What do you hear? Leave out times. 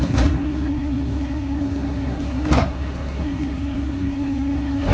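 Roy Strom EZ Pack Goliath rear-loader garbage truck running with a steady hum.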